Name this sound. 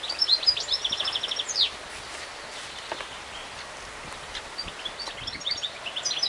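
songbird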